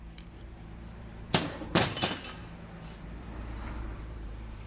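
Sharp metal clanks of wrench and car suspension strut parts being handled: one strike about one and a half seconds in, then a quick cluster of clatters half a second later, over a steady low hum.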